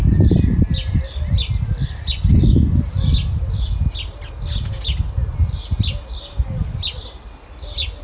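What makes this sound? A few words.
bird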